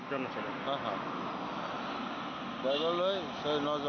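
Short phrases of a man's speech over a steady drone of road traffic.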